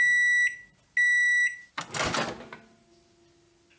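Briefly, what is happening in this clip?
Microwave oven running with a steady hum that winds down as the cycle ends.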